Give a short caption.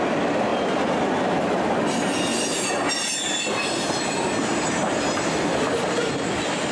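Freight cars of a manifest train rolling past, a loud steady rumble and clatter of steel wheels on the rails.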